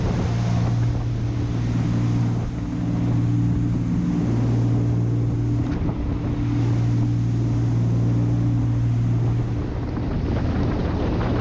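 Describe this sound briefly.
Sportfishing boat running at speed: a steady low engine drone under the rush of the wake and wind on the microphone.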